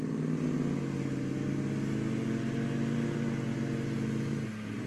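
Two pickup engines held at high revs under full throttle, a 2012 Ford F-150's twin-turbo EcoBoost V6 and a Dodge Ram 1500, straining against a tow strap while their tires spin on wet grass. The revs hold steady, dip briefly about four and a half seconds in, then climb back up.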